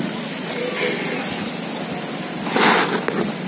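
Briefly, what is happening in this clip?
Two puppies playing.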